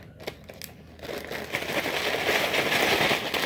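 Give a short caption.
A plastic zip-top bag of crushed ramen noodles, chips and seasoning being shaken hard, crinkling and rattling.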